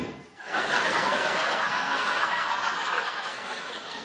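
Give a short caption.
A short thump.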